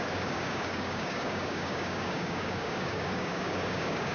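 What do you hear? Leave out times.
Kubota combine harvester with a corn header running steadily as it harvests dry corn stalks: a loud, even machine drone with a low engine hum.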